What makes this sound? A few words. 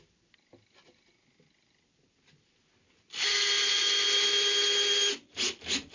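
drill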